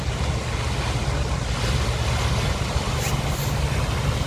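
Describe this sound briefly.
Diesel engine of a loaded inland motor cargo barge running with a steady low drone.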